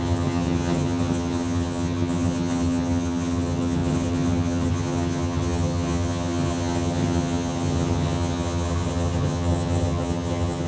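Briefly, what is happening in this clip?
Light aircraft's piston engine and propeller running with a loud, steady low drone.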